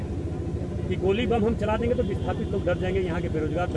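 A man speaking, with the pitch rising and falling as in continuous talk, over a steady low background rumble.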